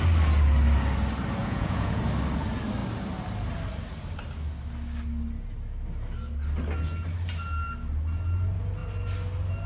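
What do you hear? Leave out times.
Garbage truck's diesel engine running.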